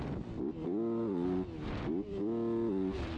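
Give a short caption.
Yamaha motocross bike's engine heard from on board while being ridden, revving up and dropping off again and again as the throttle is opened and closed through the track.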